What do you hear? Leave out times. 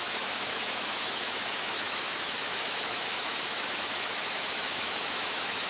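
Aircraft engine and propeller running steadily on the ground during an engine run, heard as an even, unbroken rush of noise with no clear beat or change.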